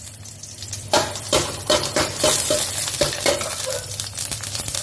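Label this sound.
frying pan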